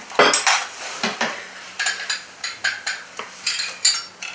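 China soup cups on saucers, with spoons, clinking and rattling as the cups are pulled across a table: an irregular string of short, sharp clinks.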